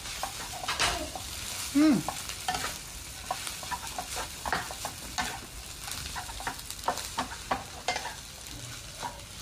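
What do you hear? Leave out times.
Egg fried rice sizzling in a nonstick frying pan on a gas burner while a wooden spatula stirs and scrapes it, with frequent knocks of the spatula against the pan.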